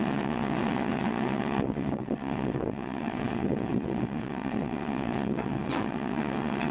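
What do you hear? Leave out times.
Diesel engine of a 70-ton rotator wrecker running steadily with a constant low hum while its boom crane is in use.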